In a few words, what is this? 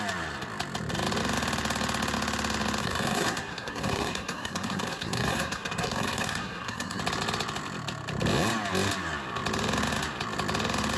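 dirt bike engine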